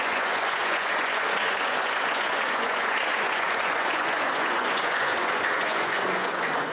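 Concert audience applauding steadily, a dense clapping that eases slightly near the end.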